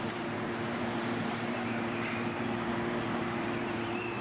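Radio-controlled off-road buggies racing on an indoor dirt track: brief high motor whines come and go over a steady low hum and general noise.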